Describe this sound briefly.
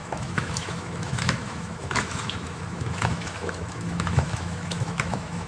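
Hands kneading cut catfish pieces with chillies, ginger and turmeric water in a plastic bowl: irregular wet squelches, sloshes and clicks of the fish and spices being squeezed and turned over.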